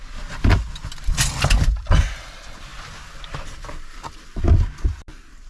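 A caver's boots, gloves, clothing and gear scraping and knocking against mud and rock while squeezing down through a tight hole. There are irregular knocks, the strongest about half a second in, around one and a half seconds in and again around four and a half seconds in, over a rough scraping rustle.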